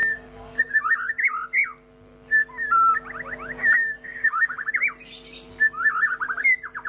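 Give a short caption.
Bornean white-rumped shama singing.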